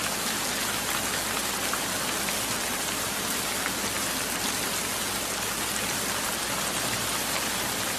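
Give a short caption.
Steady rain falling, an even hiss with tiny drop patters.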